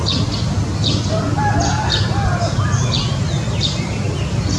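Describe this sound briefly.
Outdoor bird ambience: many short, high chirps repeating throughout over a steady low rumble.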